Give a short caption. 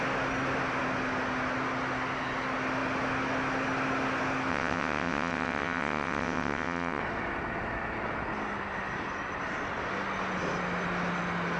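Onboard sound of an RC PT-19 model plane in flight.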